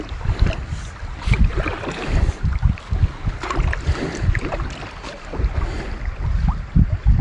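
River water splashing and lapping against a kayak's hull as it runs through fast, shallow water. Wind buffets the microphone in uneven low gusts.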